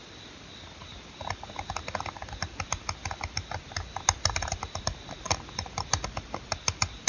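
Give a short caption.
Small seal-carving knife cutting into the face of a seal.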